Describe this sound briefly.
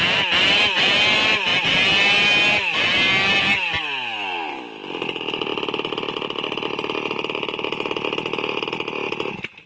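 A two-stroke chainsaw running at a steady idle.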